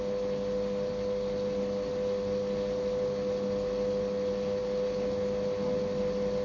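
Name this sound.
hum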